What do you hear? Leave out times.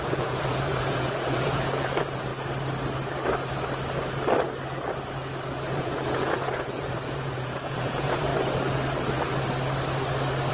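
The Carnival Valor's wake rushing and churning behind the stern, over a steady low hum from the ship, with wind buffeting the microphone.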